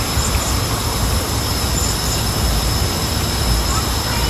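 Steady hiss of water spraying from a vintage Nelson Dial-A-Rain oscillating sprinkler onto a lawn, over a low rumble, with a thin steady high tone.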